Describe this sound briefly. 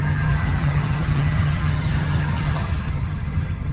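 Ventrac compact tractor's engine running steadily at working speed, with a faint high whine over the low engine note.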